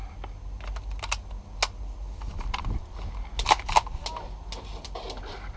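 Airsoft guns firing during a game: scattered sharp snaps, with a quick cluster of loud ones about three and a half seconds in, over a steady low rumble of wind and movement on the microphone.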